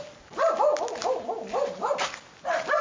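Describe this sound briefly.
A dog barking and whining in high-pitched yelps.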